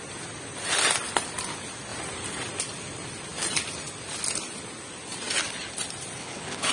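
Footsteps crunching through dry leaf litter and twigs on a forest floor, an irregular series of short crackling steps starting about half a second in.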